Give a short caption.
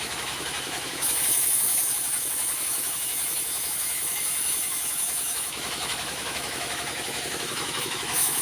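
Diesel-driven portable bandsaw sawmill running steadily while its blade saws a log into planks, a high hissing whine coming and going several times as the blade cuts through the wood.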